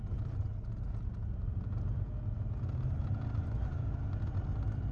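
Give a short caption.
Off-road vehicle's engine running steadily as it drives along a dirt trail, its pitch drifting a little with the throttle.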